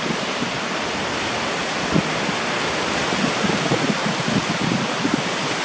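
Wind buffeting the microphone: a steady rushing noise with irregular low gusty flutter.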